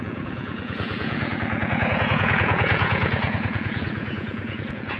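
Motorcycle engine running, getting louder to a peak about halfway through and then fading.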